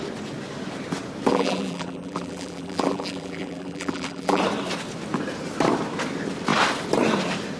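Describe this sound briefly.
Tennis ball hit back and forth with rackets in a long baseline rally on a clay court.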